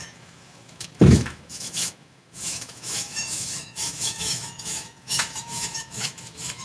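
A single loud thump about a second in, as the metal wire soap cutter is worked, then a run of short rubbing, scraping strokes as the shea butter soap is slid about on the cutter and the plastic-covered table.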